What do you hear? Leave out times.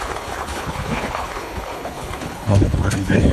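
Electric golf cart riding over a gravel path: a low rumble of tyres on gravel mixed with wind buffeting the microphone.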